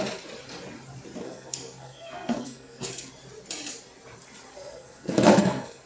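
Kitchen clatter: dishes and utensils knocking against each other in short, scattered clinks, with one loud bang about five seconds in.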